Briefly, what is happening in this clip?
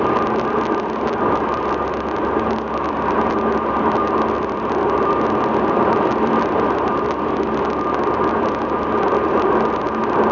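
Steady road noise inside a car cabin at highway speed: tyres on the pavement and the car's engine, with an even hum that holds without change.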